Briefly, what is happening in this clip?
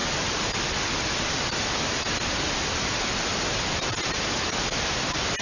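Steady white noise: an even, unchanging hiss, brightest in the treble.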